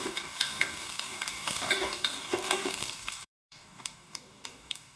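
A metal spoon stirs and scrapes a sizzling tempering of ghee, cumin, mustard seeds and garlic-pepper paste in a metal pot, clinking against the pot. About three and a half seconds in, the sound cuts out briefly. A fainter sizzle with a few small pops follows, with no stirring.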